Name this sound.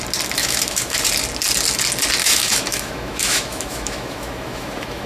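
room tone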